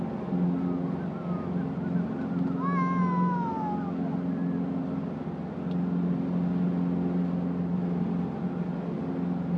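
Motorboat engine running under way with a steady low drone over the rush of its churning wake. About two and a half seconds in, a short high cry glides downward once.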